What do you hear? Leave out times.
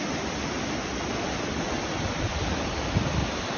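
Steady roar of rushing water from waterfalls pouring into rocky pools.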